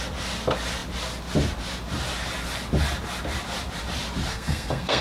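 Whiteboard eraser wiping across a whiteboard in quick back-and-forth strokes, with a few short knocks in between, the loudest about five seconds in.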